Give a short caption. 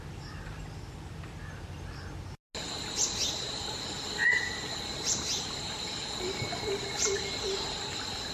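Natural field ambience: a steady, high-pitched insect drone.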